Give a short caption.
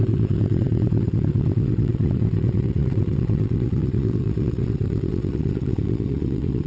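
1986 Kawasaki ZL600 Eliminator's inline-four engine idling steadily in neutral, loud because the baffles have been removed from its exhaust.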